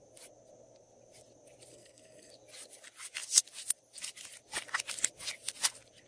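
Glossy slime squeezed and stretched between the hands, making quick sticky clicks and pops that come thick and fast from about a third of the way in.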